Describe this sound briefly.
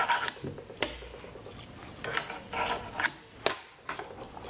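Tech Deck fingerboard being pushed and flipped on a tabletop: a string of sharp, irregular clicks and taps from the small board and its wheels striking the table.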